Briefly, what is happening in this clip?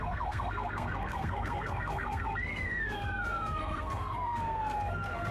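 Sirens of fire engines driving past.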